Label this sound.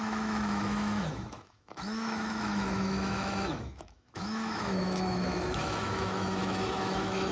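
immersion blender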